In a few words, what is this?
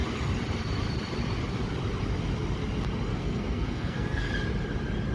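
diesel railcar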